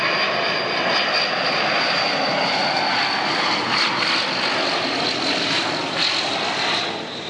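Twin-turboprop cargo plane on a steep, low landing approach: engines and propellers running with a steady high whine that slowly falls in pitch as it passes, the sound easing off a little near the end as it touches down.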